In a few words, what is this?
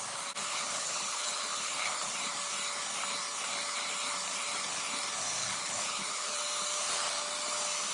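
hand mixer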